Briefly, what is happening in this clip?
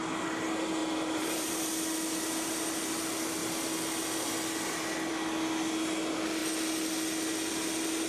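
Ruwac WS2220 Quiet Red industrial vacuum running steadily, with a constant motor hum and the hiss of air through its 2-inch metal wand and hose. Cast iron chips are drawn up the wand, so the high hiss and rattle rise and fall as the wand moves over the pile.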